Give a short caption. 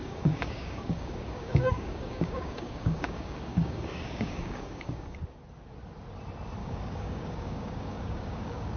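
A steady high-pitched insect chorus of crickets or katydids.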